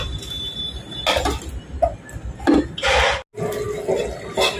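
Steel ladle stirring a thick tomato-onion masala in a pressure cooker pan: a few short scrapes and knocks against the metal.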